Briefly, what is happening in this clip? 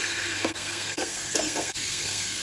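Food sizzling as it fries in an aluminium pot on a gas stove, with a steel ladle stirring and scraping against the pot.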